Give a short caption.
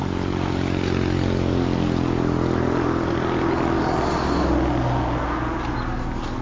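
A motor vehicle's engine running close by.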